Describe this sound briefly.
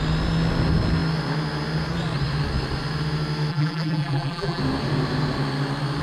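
A small quadcopter's electric motors and propellers buzzing steadily as it hovers, heard up close from the drone's own frame, with slight shifts in pitch as the motors adjust.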